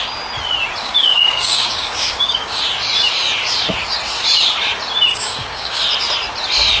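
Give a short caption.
Several wild birds singing in woodland, with overlapping whistled songs, trills and chirps.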